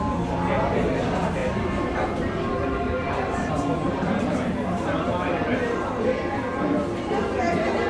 Descripción: Cubículos de la Facultad de Comunicación de la Universidad de Medellín.
Sonido tónico: gente hablando, risas y música.
Señal sonora: bolsos chocando con sillas, teclado de computador, pitos de vehículos, tono de notificaciones de un celular y vehículos transitando.
Técnica: grabación con Zoom H6 y micrófono XY.
Alejandra Flórez, Alejandra Giraldo, Mariantonia Mejía, Miguel Cartagena, Santiago Madera.
24 September 2021, ~13:00